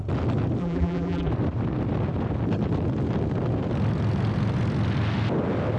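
Harley-Davidson V-twin motorcycle running at road speed, the engine's steady low drone under heavy wind rush on the camera microphone. The sound changes abruptly near the end, as if to a different bike's engine.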